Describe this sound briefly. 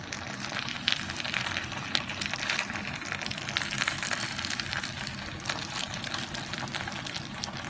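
Yakisoba noodles in thick ankake sauce sizzling and crackling in an open, hot cast hot-sandwich maker.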